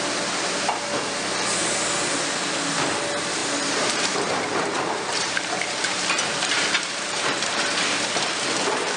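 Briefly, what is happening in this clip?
Liebherr R 950 Demolition high-reach excavator tearing down a building: a continuous clatter and crunch of concrete rubble breaking and falling, over the steady drone of the machine's engine and hydraulics.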